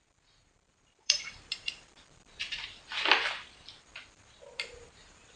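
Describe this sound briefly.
A metal spoon and a soy sauce bottle clinking as dark soy sauce is poured onto the spoon.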